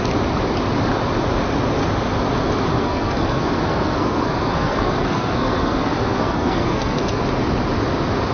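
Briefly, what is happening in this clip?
Steady rushing of water pouring out of a dam's spillway outlet into the river, an even low rumble that does not change. A few faint ticks sit on top of it.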